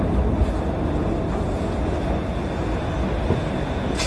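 Shonan Monorail suspended rubber-tyred car running and slowing into a station: a steady rumble of the running gear with a faint high whine, easing slightly as it slows. A brief hiss about four seconds in.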